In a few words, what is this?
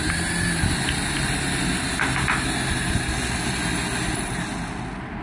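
toy helicopter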